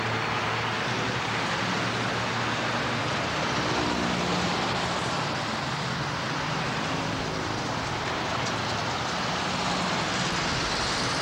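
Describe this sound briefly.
Street traffic on a busy multi-lane road: cars, a heavy truck and a city bus driving past.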